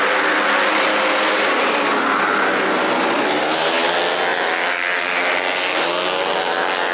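Several 115 cc stock automatic scooters' single-cylinder four-stroke engines revving hard together at racing throttle, their overlapping pitches rising and falling as the riders accelerate and ease off.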